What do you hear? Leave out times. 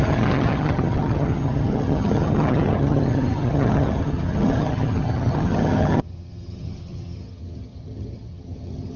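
Can-Am Outlander ATV engine running along a trail, its pitch rising and falling as the throttle changes.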